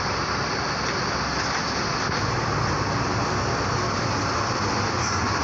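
Diesel bus engine idling: a steady low rumble that gets a little louder about halfway through.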